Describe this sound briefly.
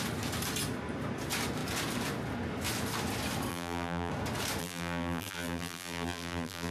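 Metal tongs clicking and clinking against a wire cooling rack and stainless steel tray as fried chicken pieces are picked up and packed. The clicks come irregularly over a steady kitchen hum.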